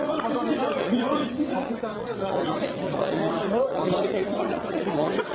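Crowd chatter: many people talking at once, their voices overlapping without any one standing out.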